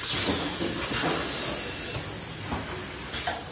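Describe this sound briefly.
Automatic carton case packer running.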